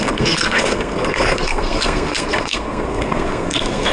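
Close-miked wet chewing and lip smacking on a mouthful of soft, fatty braised pork, a quick irregular run of sticky mouth clicks and smacks.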